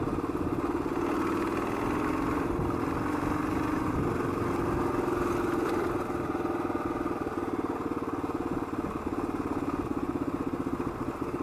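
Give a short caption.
Kawasaki KLR 650's single-cylinder engine through a Supertrapp exhaust, riding along a rough dirt trail, the engine note rising and easing off several times as the throttle changes.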